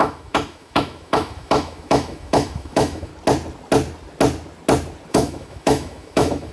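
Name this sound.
wood chopping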